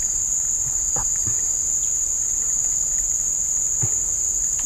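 A steady, high-pitched insect chorus that neither rises nor falls, the loudest sound throughout.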